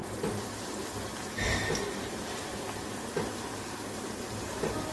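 Hot oil sizzling faintly and steadily as vada batter fries in a kadai, with a few soft knocks.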